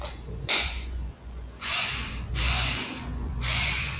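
A sharp plastic click as a paper-cutter attachment snaps onto a cordless screwdriver's chuck, with a fainter click just before it. Three short breathy hisses follow about a second apart.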